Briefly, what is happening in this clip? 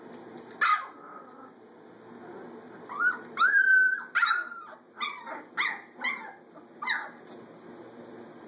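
Labrador retriever puppies whining and yipping.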